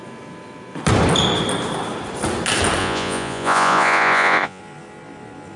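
Table tennis ball being struck and bouncing during a rally, the clicks ringing in a large hall, with a louder burst of noise about three and a half seconds in. The sound cuts off abruptly about four and a half seconds in.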